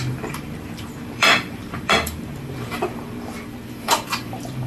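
Metal fork and spoon clinking and scraping against ceramic plates while eating: a few sharp clicks, the loudest about one and a half seconds in.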